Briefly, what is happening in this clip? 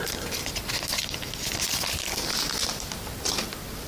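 Foil trading-card booster pack wrapper crinkling as it is handled and torn open.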